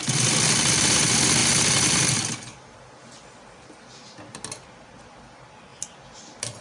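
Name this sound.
sewing machine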